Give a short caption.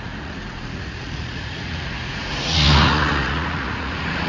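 City road traffic: a steady hum of cars going by on a street. Two vehicles pass close.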